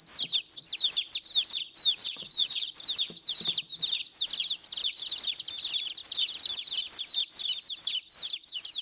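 A mixed brood of baby chicks peeping constantly and noisily, many high, down-slurred cheeps overlapping several times a second.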